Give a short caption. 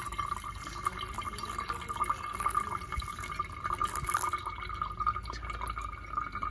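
Pour-over coffee brewing: a thin stream of hot water trickling steadily from a kettle's narrow spout onto coffee grounds in a paper filter.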